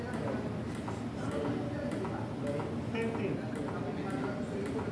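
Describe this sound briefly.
Chest compressions on a CPR training manikin: a steady rhythm of faint clicks as the chest is pushed down again and again. People are talking over it throughout.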